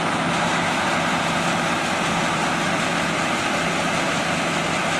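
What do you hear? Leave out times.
Heavy diesel engines idling steadily while a fertilizer tender truck's conveyor loads a John Deere R4038 spreader's hopper.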